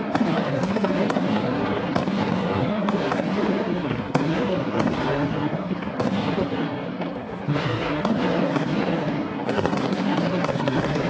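Fireworks display: aerial shells bursting one after another over a continuous rumble, with many sharp cracks and a rapid cluster of crackling about nine and a half seconds in.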